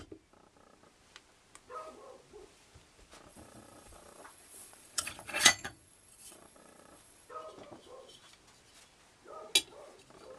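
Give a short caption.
Hammer tapping on a flat metal bar held against a gearbox shaft and gear to drive them home in an Adler MB250 motorcycle engine's crankcase.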